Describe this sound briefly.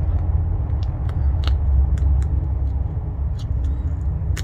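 Crisp paper rustling with scattered small clicks and crackles as a coffee-dyed paper envelope flap is pressed and worked into a tight-fitting pocket, over a low steady hum.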